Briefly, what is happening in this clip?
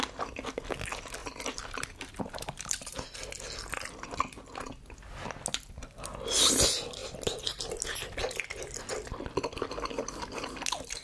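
Close-miked chewing of chewy spicy rice cakes and thick glass noodles, with many wet mouth clicks and smacks in an uneven stream.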